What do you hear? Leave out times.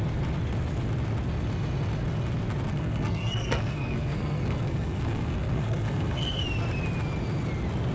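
Boeing 777-300 twin jet engines at takeoff power, heard from inside the cabin: a loud, steady roar with a deep rumble through the takeoff roll, lift-off and early climb.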